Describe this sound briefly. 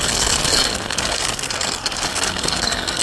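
Radio-controlled racing car heard from a camera mounted on it: a high motor and drivetrain whine that climbs in pitch again and again as the car accelerates, over constant rushing noise from the tyres and the car's movement.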